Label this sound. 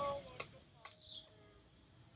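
insect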